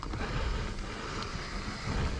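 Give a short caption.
Mountain bike riding fast down a dirt singletrack, heard from a GoPro on the bike: tyres rolling over the dirt, the bike rattling and knocking over bumps, and wind rushing over the microphone.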